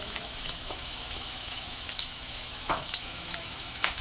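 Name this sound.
frying onion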